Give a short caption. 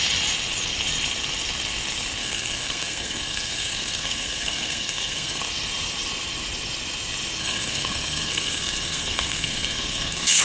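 Pressurised butane hissing steadily as an upturned refill can is pressed onto a Zippo butane lighter insert's fill valve, with some gas leaking out around the nozzle.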